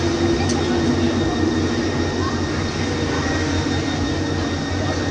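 Steady, loud machine rumble with a constant faint hum, under faint murmur of voices.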